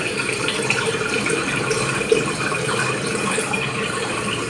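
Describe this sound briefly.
Top-loading washing machine running a wash: water swishing and splashing in the drum over a steady faint motor hum.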